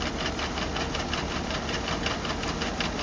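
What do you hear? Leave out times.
Combine harvester running while its unloading auger pours barley into a trailer.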